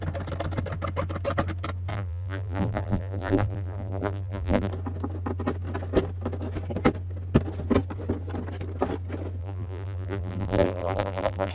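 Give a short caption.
Small screws being driven by hand into a plastic RC truck body, with irregular clicks, ticks and scrapes of the driver tip, screws and plastic parts. A steady low hum runs underneath.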